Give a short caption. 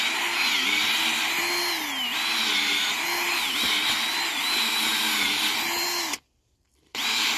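Cordless drill with a long bit boring into soil: the motor runs steadily, its pitch dipping briefly several times as the bit takes load in the dirt.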